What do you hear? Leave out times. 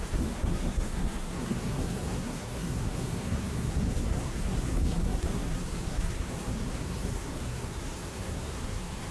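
Thunderstorm: steady rain with two rolls of thunder.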